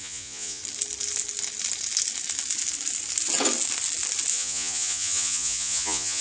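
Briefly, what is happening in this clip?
Oil sizzling in a nonstick frying pan around the edge of a thick urad (buili) dal batter pancake, just after oil has been drizzled in. A steady high hiss that grows louder, with a few crackles.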